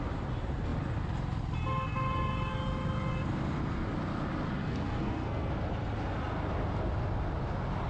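Yamaha MT-15's 155 cc single-cylinder engine running steadily at low road speed, with wind and road noise. A vehicle horn sounds once for about a second and a half, about one and a half seconds in.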